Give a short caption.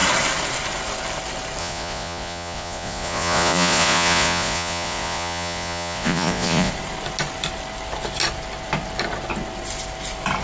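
Hot water poured in several portions into caramelized sugar in a stainless steel saucepan.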